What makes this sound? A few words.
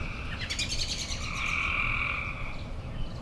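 animal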